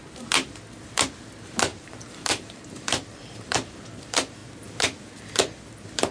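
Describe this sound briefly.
Clear plastic rigid card holders (toploaders) clicking against one another as cards are moved one at a time through a stack.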